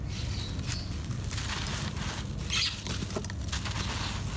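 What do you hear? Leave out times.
Dry, gritty sand blocks crushed and crumbled by hand, with loose sand pouring and trickling in rustling bursts.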